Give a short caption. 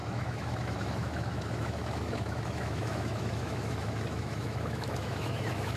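Bass boat's outboard motor running steadily at idle as the boat moves slowly away.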